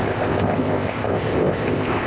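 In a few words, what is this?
jet aircraft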